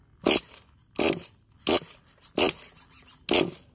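Pull-start cord of a Losi 8 truggy's nitro engine yanked five times in quick succession, each pull a short rasping zip, with the engine not firing between pulls, which the owners suspect is a glow plug or priming problem.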